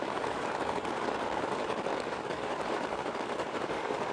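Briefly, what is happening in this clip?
Wind rushing over the microphone of a camera on a moving motorcycle, with the steady low hum of the bike's engine underneath.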